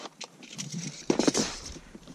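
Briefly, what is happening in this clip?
Foam packing insert and cardboard box being handled and rummaged through, giving irregular rustling and scraping with small knocks and clicks.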